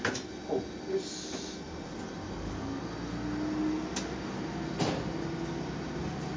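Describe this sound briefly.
Sanriku Railway 36-200 diesel railcar pulling away.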